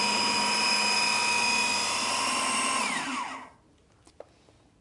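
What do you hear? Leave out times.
Electric food processor running steadily, blending a pea purée with cheese.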